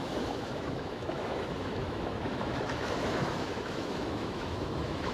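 Ocean surf washing against a rock jetty, with wind buffeting the microphone: a steady rushing noise.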